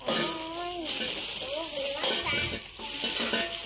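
Plastic packaging bag crinkling and rustling as it is pulled out of an air fryer's drawer and basket, with a child's voice in short wavering snatches over it.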